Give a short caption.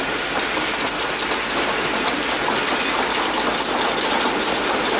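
Narrow-gauge steam locomotive No. 5 Hamra, a 0-4-4-0, approaching with its train of coaches, the wheels clattering over the rails and growing louder as it comes alongside.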